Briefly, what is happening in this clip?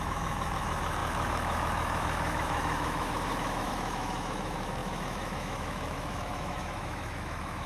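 Foden Alpha 3000 tractor unit's diesel engine idling steadily, heard beside the rear wheels.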